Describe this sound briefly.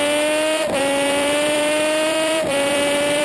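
Racing motorcycle engine at high revs, heard from a camera mounted on the bike: the pitch climbs through each gear and drops abruptly at every upshift.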